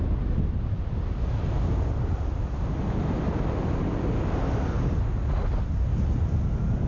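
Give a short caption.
Wind rushing over the microphone of a paraglider pilot in flight: a steady, loud rumble and hiss that swells and eases.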